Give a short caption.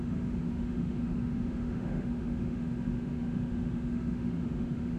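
Steady machine hum with a low drone and a few fixed tones, unchanging throughout.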